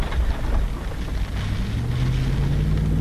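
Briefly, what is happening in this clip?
Pickup truck engine running with tyre and road rumble on a wet, muddy gravel road, heard from inside the cab.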